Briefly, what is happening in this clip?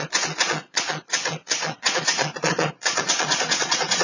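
1955 Underwood Jewel manual typewriter being typed on in fast, continuous runs of key and typebar strikes.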